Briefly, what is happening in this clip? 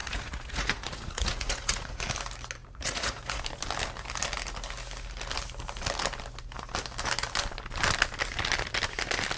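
Paper bags being crinkled and crumpled: a continuous run of dense, crisp crackling.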